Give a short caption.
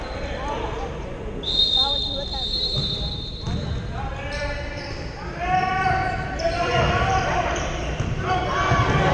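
Basketball game on a hardwood gym floor: a ball dribbling, sneakers squeaking.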